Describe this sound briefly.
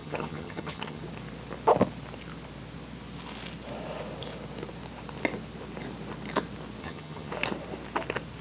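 Close-up chewing of a Twinkie sponge cake: steady mouth sounds with many small, sharp clicks and smacks scattered throughout, a few louder than the rest.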